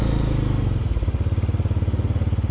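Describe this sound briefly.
A small gasoline engine running steadily.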